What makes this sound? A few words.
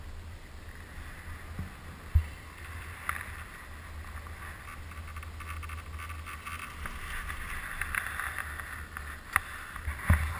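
wind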